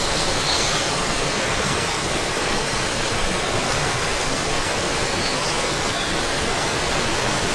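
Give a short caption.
Steady rush of flowing river water, with a few faint high chirps over it.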